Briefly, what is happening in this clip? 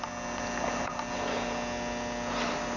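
Steady electrical hum.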